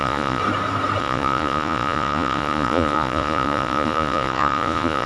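Steady background hum and hiss with a constant thin whine, unchanging throughout.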